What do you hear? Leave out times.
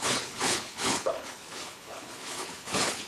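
Cardboard packaging being handled, rubbing and scraping in quick repeated strokes.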